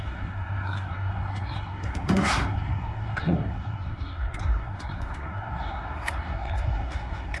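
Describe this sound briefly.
Trigger spray bottle squirting water onto the propane regulator's connections in a leak check.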